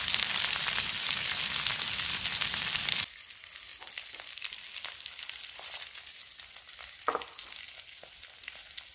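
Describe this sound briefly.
Beef short-rib steaks searing in a frying pan with tomato halves and garlic.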